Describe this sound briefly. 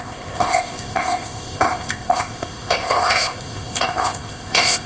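Metal spoon clinking and scraping against a ceramic plate while fried rice is scooped up and eaten.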